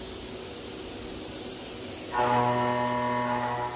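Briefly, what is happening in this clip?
Doosan DNM750L CNC vertical machining center running with a steady hum.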